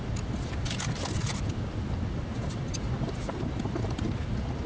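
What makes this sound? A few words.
handling noise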